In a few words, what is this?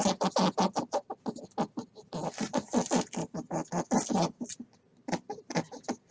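rabbit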